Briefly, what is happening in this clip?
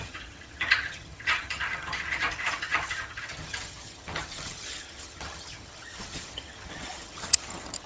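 Wooden changing-table parts being handled and fitted during assembly.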